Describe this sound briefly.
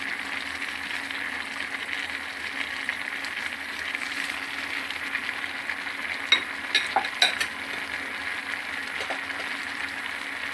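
Food sizzling steadily in a hot pan as it is stir-fried.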